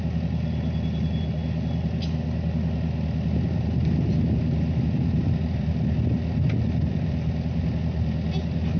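Diesel engine of a mini excavator running steadily, a low even hum that holds one pitch throughout.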